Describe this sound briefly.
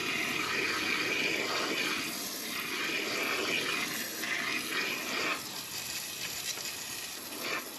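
Garden hose spray nozzle on its jet setting shooting water up into soffit vents and against the siding, a steady hissing rush with splashing, rinsing out loosened grime.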